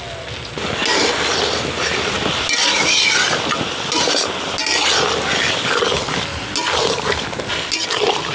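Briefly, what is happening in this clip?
A steel spatula stirring vegetables in milk in a metal kadai, scraping, with several sharp knocks of the spatula on the pan over a low sizzle.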